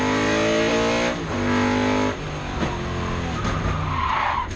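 Race car engine heard from inside the caged cockpit, running hard at first, then dropping in pitch and loudness in two steps about a second and two seconds in, and settling on a lower note. A short hiss rises and falls near the end.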